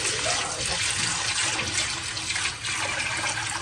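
Milk pouring in a thick stream from a pan into a large metal pot already part-filled with milk, splashing steadily into it.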